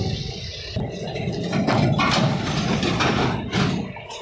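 A low rumble with about five sharp knocks or clanks scattered through it, the rumble fading near the end.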